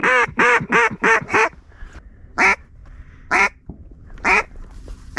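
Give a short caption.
Mallard duck call blown in hen quacks.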